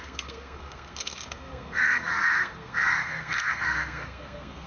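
Crows cawing in two short bursts of harsh calls, about two and three seconds in.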